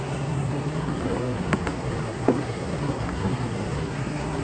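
Steady rush of churning water at the foot of a concrete wall. Two short sharp clicks stand out about one and a half and two and a half seconds in.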